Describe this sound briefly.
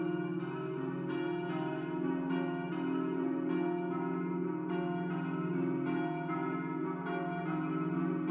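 Church bells swinging in full peal for the 'dopli' festive ringing. Strokes follow one another in a steady rhythm, and their tones ring on and overlap.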